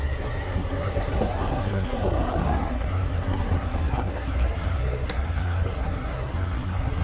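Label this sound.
car engine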